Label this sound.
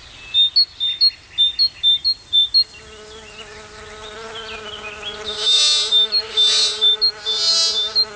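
insect buzz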